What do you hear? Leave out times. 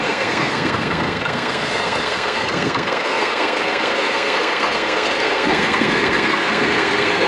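A backhoe's engine running steadily as the boom and bucket dig.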